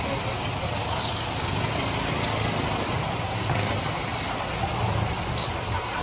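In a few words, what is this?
vehicle engine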